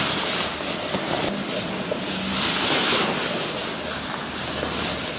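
Clothing rustling and brushing as a jumpsuit is handled and put on, a soft uneven swishing that swells a little midway.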